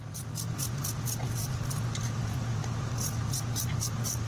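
Small serrated knife slicing through a hand-held onion to dice it finely: short crisp cuts about three times a second. A steady low hum runs underneath and is the loudest part.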